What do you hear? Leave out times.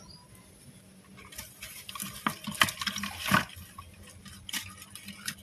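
Syrian hamsters scrabbling about a clear plastic tub and rustling through wood-shaving bedding: faint, irregular scratches and small clicks coming in loose clusters.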